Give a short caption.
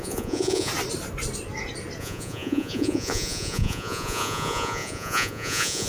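Pigeons cooing in repeated low phrases, with a few sharp clicks and knocks scattered through.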